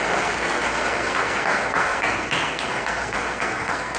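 Audience applauding, with a few louder single claps standing out in the middle, the clapping fading near the end.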